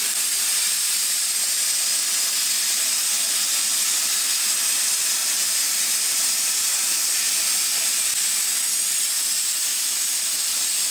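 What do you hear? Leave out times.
CNC plasma cutting torch hissing steadily as it cuts through a steel beam.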